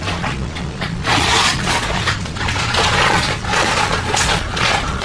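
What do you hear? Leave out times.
Plastic snack wrappers rustling and crinkling in irregular bursts as hands rummage through a box of packaged snacks and lift one out.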